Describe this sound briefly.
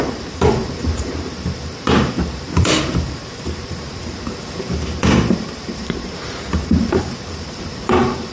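Hard drive with rubber feet being pushed and worked into a WD My Book Essential's black plastic enclosure, giving irregular plastic clicks and knocks.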